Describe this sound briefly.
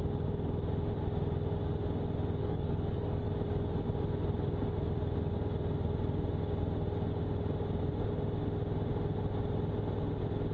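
Robin DR400-180's 180 hp Lycoming four-cylinder engine and two-blade propeller droning steadily in flight, an even, unbroken hum with no change in pitch.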